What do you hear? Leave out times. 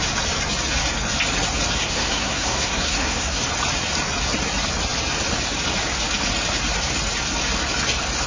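Heavy rain falling steadily, with a continuous gush of pouring water.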